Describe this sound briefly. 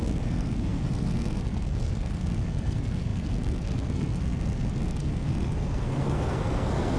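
Wind rushing over a skydiver's camera microphone: a loud, steady roar.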